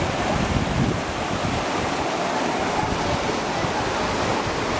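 Rocky stream cascading over boulders in small white-water drops: a steady, loud rush of water.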